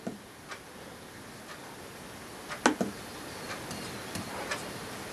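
Computer mouse clicking a few times while choosing from a drop-down list, with one sharper double click about two and a half seconds in, over a faint steady hiss.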